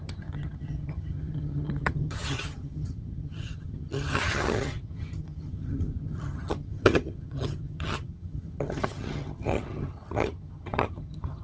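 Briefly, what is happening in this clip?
Small wooden model-kit pieces being handled and pressed together.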